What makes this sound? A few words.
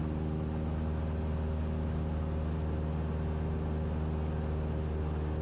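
airplane engine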